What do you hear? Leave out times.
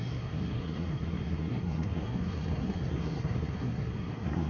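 Parade vehicles, a pickup towing a boat trailer among them, creeping past at walking pace.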